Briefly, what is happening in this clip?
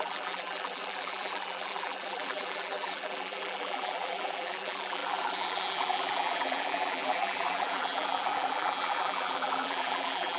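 CNC router spindle running at high speed, milling a carbon fiber sheet, with a vacuum pulling dust through the hose at the cutter. A steady, loud whine and hiss, its pitch shifting slightly now and then.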